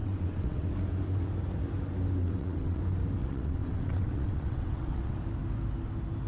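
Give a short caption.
Steady hum of cooling fans during Tesla Supercharging, with low steady tones throughout.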